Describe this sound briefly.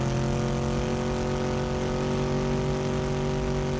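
Motorboat engine under way.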